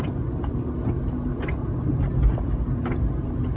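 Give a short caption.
Car driving at road speed, heard from inside the cabin: a steady low rumble of tyres and engine.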